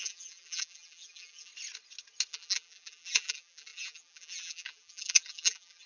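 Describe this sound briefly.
Hands handling a plywood folding toolbox: faint, irregular light clicks and ticks of fingers and the small metal hinges on the wooden lids, coming in clusters with short pauses.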